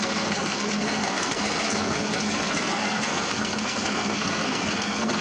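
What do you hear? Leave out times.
Diesel engines of hydraulic crawler excavators running steadily, with a constant hum.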